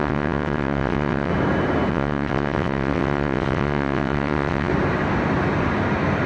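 E5 series Shinkansen train pulling slowly out of the platform: a steady rush of running noise, with a faint high steady tone through the first half.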